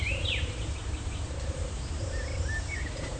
Lago di Martignano, Anguillara Sabazia RM, Italy - On a dusty road
Between Bracciano and Martignano lakes, in the old dried crater called "Stracciacappe".
Wind, distant planes and some occasional cyclist that passes on the track chatting. Lot of animals, mainly crows.
Using Clippy EM 272 into Tascam DR100 MKII hanged on tree branches (sort of AB stereo recording spaced approx. 1m)
No filter applied, just some begin/end trim
Lazio, Italia